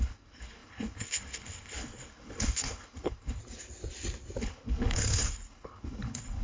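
Handling noise: scattered light clicks and taps, with a louder rustle a little over four and a half seconds in.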